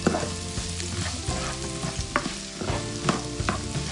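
Pork belly pieces and garlic sizzling in hot fat in a non-stick frying pan, stirred with a spatula that scrapes and knocks against the pan several times.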